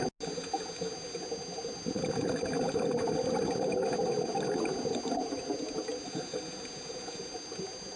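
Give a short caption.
Scuba diver breathing through a regulator, heard underwater.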